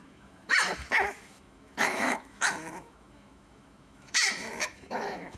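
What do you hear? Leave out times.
Small puppy barking in short, high yaps, about ten in all, coming in pairs and little clusters with brief pauses between.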